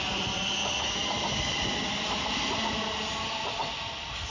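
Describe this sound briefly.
Class 717 electric multiple unit (Siemens Desiro City) pulling out and passing close by: a steady whine from its electric traction equipment over rapid clicking of wheels on rail joints.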